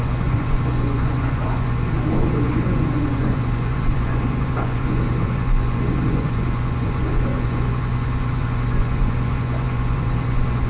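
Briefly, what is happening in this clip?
Steady low electrical hum from an old digitised recording.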